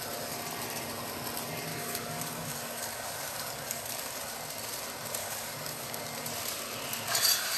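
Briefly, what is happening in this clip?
Toro Ultra electric leaf blower vac running in vacuum mode, sucking dry leaves through its impeller into the bag.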